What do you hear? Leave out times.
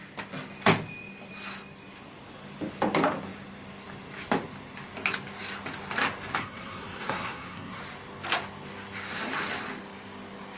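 A cardboard box opened and a new CRT TV circuit board unpacked and set down on a workbench: irregular rustles, scrapes and knocks.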